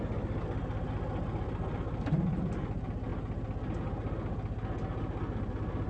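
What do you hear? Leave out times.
Farm tractor engine running steadily at a low idle.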